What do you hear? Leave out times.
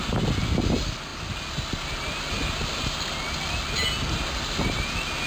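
Steady rushing noise of a fire scene, fire-hose water jets and running fire engines, with a faint short chirp repeating throughout. A loud low rumble.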